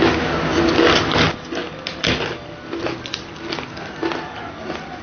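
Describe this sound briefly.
Crunchy food being chewed close to the microphone.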